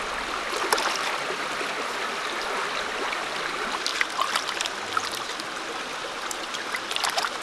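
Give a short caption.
Shallow stream running steadily over rocks.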